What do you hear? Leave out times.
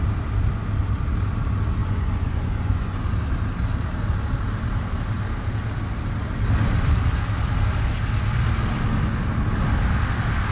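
John Deere 3650's 5.9-litre six-cylinder diesel engine idling steadily.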